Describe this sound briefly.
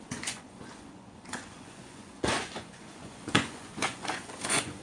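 Clothing rustling and handling noise as a person moves about and sits down.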